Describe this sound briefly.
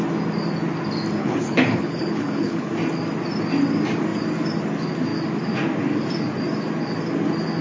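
Continuous high, even-pitched chirping, like crickets, over a steady low hum, with a few faint knocks.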